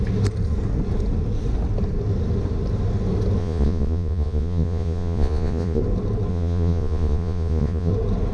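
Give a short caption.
Wind rushing over a GoPro microphone on a racing bicycle at speed: a loud, steady rush.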